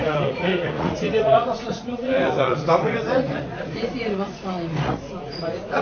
Warm and quiet ambiance in a Belgian restaurant of the coast. On the nearby table, some old persons drink Sint-Idelsbald beer, the local beer. Two of them make mimic they are dying, everybody laugh. On the coast during the winter time, every bar, restaurant, tavern, have a warm and welcoming ambience. It's not especially the case in summer, because of the tourists inrush.
Koksijde, Belgium, 16 November 2018, ~19:00